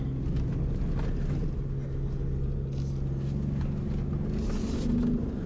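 2018 Ford Raptor's twin-turbo EcoBoost V6 heard from inside the cab, running hard at a steady note that steps up in pitch near the end as the truck is driven through a slide on the dirt. Short bursts of hiss come in about two and a half seconds in and again about four and a half seconds in.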